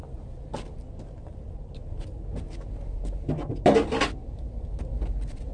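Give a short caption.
Objects being handled and set down on a table, a few knocks, clicks and rustles, over a steady low rumble.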